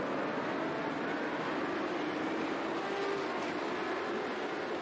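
A large pack of endurance racing motorcycles accelerating away together, many engines at high revs at once, their notes rising and blending into one dense, steady wash of sound.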